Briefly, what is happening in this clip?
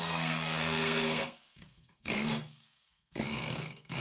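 Rotary hammer running in hammer mode in five loud bursts, the third one short, driving nails into wood with a bolt chucked in it as a punch. Before it starts there are faint clicks and knocks of the tool being handled.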